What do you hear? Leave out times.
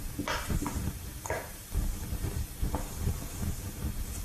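Wooden spoon stirring and scraping pastry dough in a stainless steel mixing bowl, with irregular knocks and scrapes, as cold water is worked into the flour and fat and the dough starts to come together.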